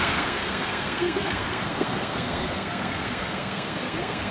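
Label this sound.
surf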